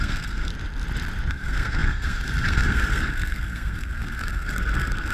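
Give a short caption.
Strong gusting storm wind buffeting the microphone over the rush of heavy storm surf breaking and washing ashore. The gusts swell several times.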